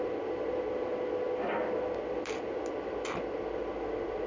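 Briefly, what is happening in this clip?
A steady hum with a few light metal knocks as a wheel is fitted to a steel frame.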